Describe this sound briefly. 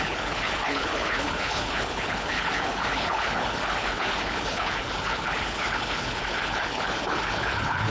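Burning substation power transformer: a steady rushing noise with irregular crackles and pops.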